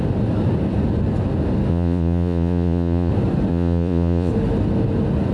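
Airbus A321 jet engines and airflow heard inside the cabin on final approach: a steady, loud, low roar. A faint steady whine joins it about four seconds in.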